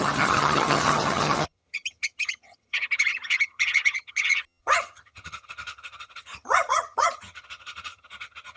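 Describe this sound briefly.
A run of short animal recordings cut one after another, with hard cuts between them.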